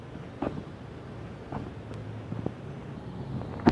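A few soft footsteps on an asphalt road, about one a second, over a steady background hiss, with one sharper knock just before the end.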